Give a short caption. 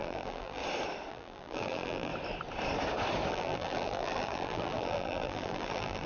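Skis hissing and scraping through chopped-up powder snow on a downhill run, the noise swelling and fading over and over.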